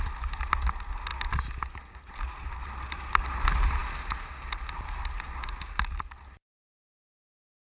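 Wind buffeting a bike-mounted camera's microphone over the rattle of a mountain bike rolling fast down a rocky dirt trail, with sharp clicks and clatters from the bike. The sound cuts out completely about six and a half seconds in.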